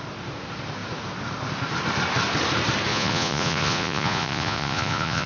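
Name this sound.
car engine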